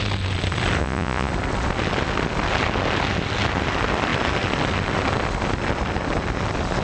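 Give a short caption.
Six motors and propellers of a DJI F550 hexacopter running loud, heard close up through its onboard camera.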